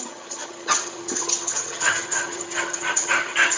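A Labrador–Rhodesian ridgeback mix dog panting quickly, short breaths about five a second, starting about half a second in.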